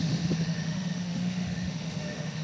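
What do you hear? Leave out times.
Engine of a vintage convertible car running at low speed as the car creeps across cobblestones, a steady low hum.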